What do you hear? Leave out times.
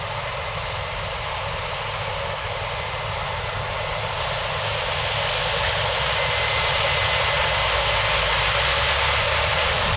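Case IH 8120 combine harvesting corn with a tractor and grain cart running alongside: a steady mix of diesel engine and machinery noise with a faint high whine.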